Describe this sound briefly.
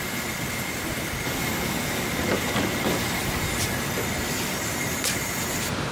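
Steady roar of a Coleman camp stove burner under a toasting tortilla, with a few light clicks as it is handled on the metal grate.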